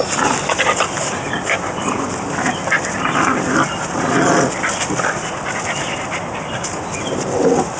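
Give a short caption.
Two puppies play-wrestling.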